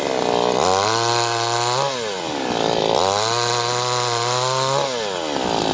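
Two-stroke petrol chainsaw cutting firewood: the engine revs up, holds steady through a cut and drops back, then does the same for a second cut before settling back toward idle.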